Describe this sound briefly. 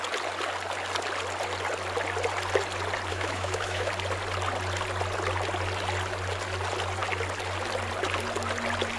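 Steady running water like a stream, an even rushing trickle.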